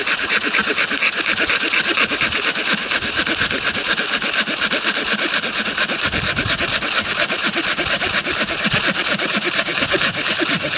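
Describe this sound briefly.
Dead log being hand-sawn with a Bosch T344DP HCS wood saw blade.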